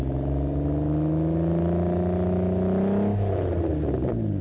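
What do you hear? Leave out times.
Sports-car engines with aftermarket exhausts revved while parked: a low idle.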